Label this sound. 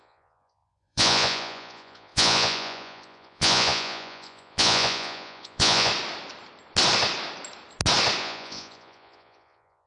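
pistol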